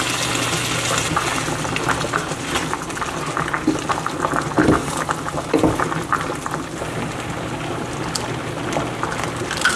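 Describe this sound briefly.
Red curry sauce bubbling and sizzling in a stainless steel skillet, with scattered knocks and scrapes of a wooden spoon against the pan.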